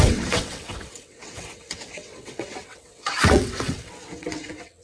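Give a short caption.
A digging tool biting into packed earth.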